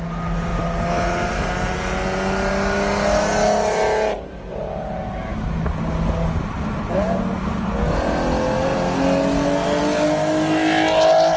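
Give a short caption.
Straight-piped exhaust of an Infiniti G37's V6 with a Beluga exhaust, loud as it accelerates in repeated pulls, its pitch climbing through the revs.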